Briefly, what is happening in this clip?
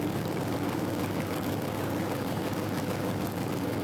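Small-block Chevy 350 V8, bored .030 over, running loudly through open upright exhaust stacks.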